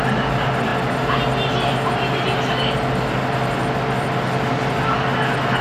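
Restaurant room tone: a steady low hum, as from kitchen refrigeration or ventilation, with faint voices in the background.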